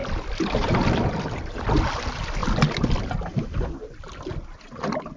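Wind on the microphone and water lapping against a small boat's hull, with a few light clicks from handling the rod and reel.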